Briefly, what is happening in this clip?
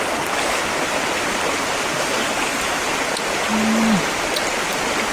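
Rocky jungle stream running steadily. A few short low hums and faint mouth clicks from someone eating come through now and then.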